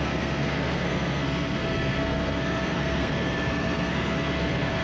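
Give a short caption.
Helicopter's turbine engine and rotor running steadily in flight: an even rumble with a steady high whine held over it.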